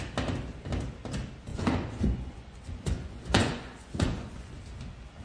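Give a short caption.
Galvanized sheet-metal duct elbow knocking, clunking and scraping as it is pushed and twisted against a hole cut in wall board. The hole is slightly too small for the elbow, so it does not slide in. The knocks come at uneven intervals.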